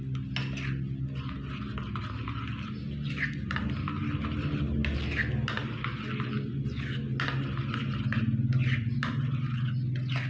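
A metal spoon stirring thick wheat-flour batter in a ceramic bowl, with irregular scrapes and light clinks against the bowl, over a low steady hum.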